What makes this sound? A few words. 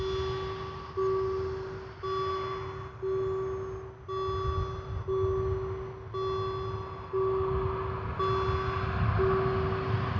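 crossing bell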